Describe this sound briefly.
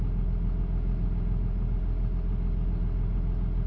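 John Deere S540 combine harvester running steadily while harvesting corn: a constant engine and machinery drone.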